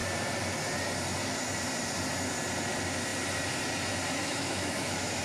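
F-4 Phantom II jet taxiing close by, its J79 turbojet engines running steadily at low power: a loud, even rush of jet noise with a thin high whine running through it.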